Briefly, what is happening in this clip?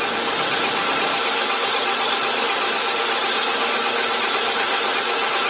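A run of about ten sharp metallic clicks and taps with a short high ring, as machined steel parts are handled against a steel plate.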